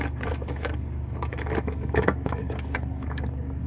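Thin plastic fish bag crinkling and rustling in irregular crackles as it is untied and opened, with water splashing in the bag near the end.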